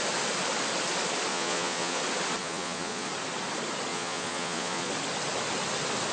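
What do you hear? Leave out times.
A swollen, muddy brook in spate rushing fast over rocks.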